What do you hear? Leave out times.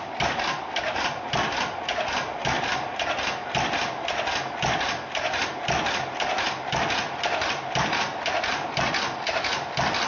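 Antique Blaisdell engine-compressor, a horizontal machine with twin flywheels, running steadily.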